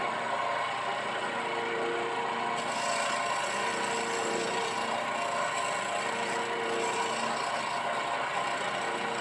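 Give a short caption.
Electric wood lathe running steadily with a rasping rub as a hand works the spinning teak table leg, most likely sanding it smooth.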